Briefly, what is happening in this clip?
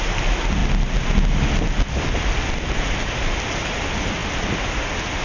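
Torrential typhoon rain pouring down steadily.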